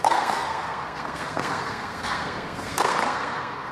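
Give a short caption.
Tennis rally.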